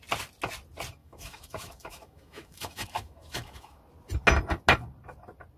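Kitchen knife chopping lettuce on a wooden cutting board: quick, even strokes about three a second that thin out, with a couple of louder knocks about four seconds in.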